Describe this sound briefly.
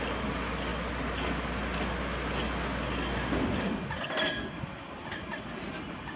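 Heavy truck running, with a constant clatter of metal rattling and knocking.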